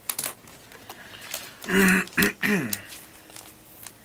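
A stack of Panini Mosaic basketball cards being flipped through by hand: soft clicks and slides of stiff card stock as each card is moved to the back. Near the middle comes a short wordless vocal sound, falling in pitch.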